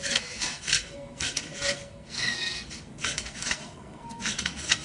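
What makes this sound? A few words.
cube-solving robot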